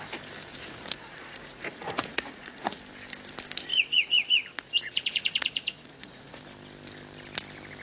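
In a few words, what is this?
insect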